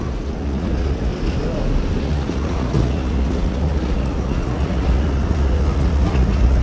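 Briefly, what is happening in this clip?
Wet street ambience.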